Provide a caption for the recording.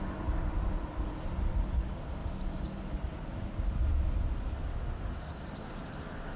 Soundscapes > Urban
Subject : Recording the bells in Quemigny 21220 from right next the down hall. Date YMD : 2025 September 09 at 14h Location : Quemigny 21220 Bourgogne-Franche-Comte Côte-d'Or France Hardware : Sennheiser MKE600 with foam windcover and a Tascam FR-AV2 Weather : Processing : Trimmed and normalised in Audacity. Notes : The bells ring on the hour, and half hour.